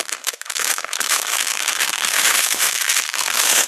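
Plastic packaging of a prefilled saline flush syringe being opened and handled by gloved hands: a dense crackling rustle with small clicks, louder from about a second in.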